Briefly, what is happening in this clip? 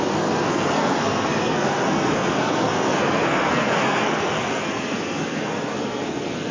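Ocean surf.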